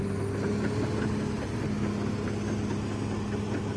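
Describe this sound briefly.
Caterpillar D6R XL bulldozer's diesel engine running steadily as the machine works the dirt road.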